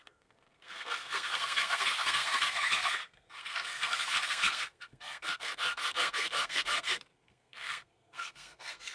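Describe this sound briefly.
Plastic model wall pieces rubbed hard back and forth on a sheet of sandpaper laid flat, grinding material off. The sanding comes in several spells of rapid strokes with short pauses between them.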